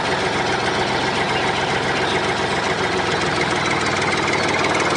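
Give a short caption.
A motor running steadily with a fast, even rattle.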